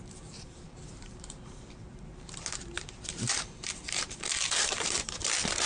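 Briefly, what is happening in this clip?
Baseball card packs and cards being handled.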